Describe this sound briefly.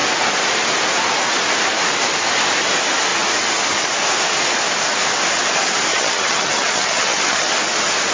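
Waterfall on the Kaveri River: loud, steady rush of white water pouring over rocks.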